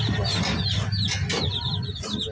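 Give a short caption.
Day-old native chicken chicks peeping in the nest.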